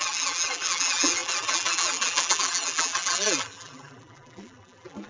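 Nissan Grand Livina's four-cylinder petrol engine running just after its first start following a piston-ring replacement. It runs loud at first, then drops noticeably quieter a little under three and a half seconds in.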